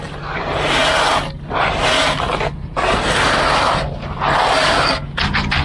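A metal screed straightedge scraping back and forth across stiff, freshly poured concrete in about four strokes of roughly a second each, with sharp clicks and knocks near the end.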